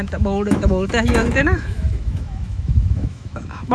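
A person talking through the first half, then a pause filled with a low rumbling noise before talking starts again at the very end.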